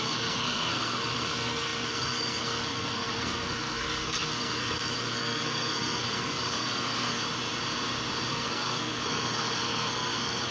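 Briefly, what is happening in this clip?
Hand-held hair dryer running steadily, its motor whine held over a rush of air, used as a heat source to soften the glue of a cracked phone screen.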